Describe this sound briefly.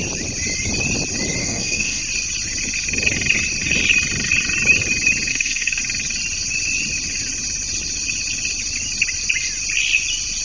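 Steady chorus of insects: continuous high trilling with scattered short chirps over it, and a low rumble that comes and goes.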